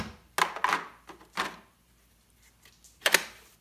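Plastic knocks and clicks from handling a DeWalt cordless leaf blower and its 20V battery pack: a few light taps and clunks in the first two seconds, then one sharper knock about three seconds in.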